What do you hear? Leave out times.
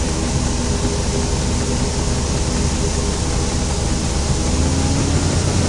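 Old John Deere combine's engine and machinery running steadily.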